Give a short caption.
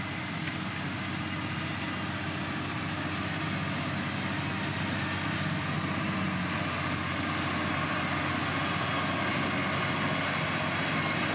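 Heavy diesel construction machinery running steadily with a low engine drone.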